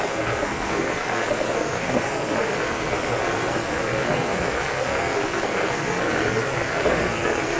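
Steady rushing background noise, even in level throughout, with no distinct sounds standing out from it.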